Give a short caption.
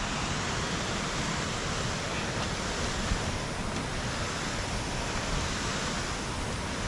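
Steady rushing noise with a few faint clicks.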